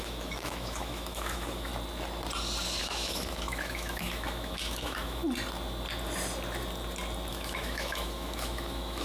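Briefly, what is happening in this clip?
Wooden chopsticks clicking against plates and glass bowls of pani, with occasional slurps, liquid drips and crunches of pani puri being eaten.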